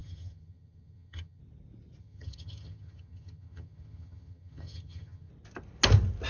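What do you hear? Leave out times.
Hands working the fuel filter and its quick-disconnect line fittings on a 1996 Ford Ranger.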